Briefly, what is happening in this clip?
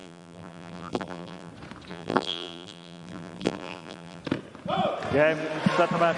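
Tennis rally: a serve.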